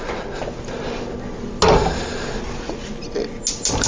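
A metal pot of water set down on a gas stove's grate with one sharp knock about two seconds in, then a few quick sharp ticks near the end as the gas burner is lit.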